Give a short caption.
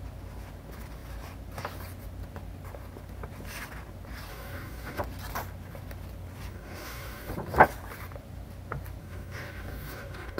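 Sketchbook pages turned by hand: soft, scattered paper rustles.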